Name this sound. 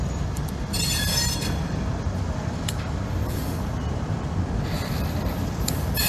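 train wheels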